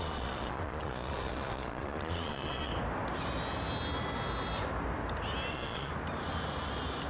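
Small electric gear motors of a SportsPan motorised pan and tilt head whining in short spells as the head pans and tilts the camera, starting and stopping about six times, with the pitch of the whine shifting from one spell to the next. Faint clicks fall between the spells over a steady background hum.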